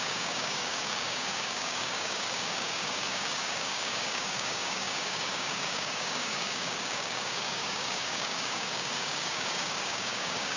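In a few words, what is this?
rain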